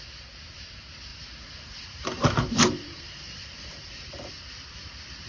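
Chevrolet C10 pickup's cab door being unlatched and swung open: a quick cluster of clunks and clicks about two and a half seconds in, the last one the loudest, over a steady faint high hiss.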